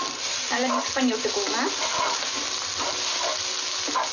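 Drumstick leaves and grated coconut sizzling in a pan with a steady hiss, stirred with a wooden spatula that scrapes across the pan.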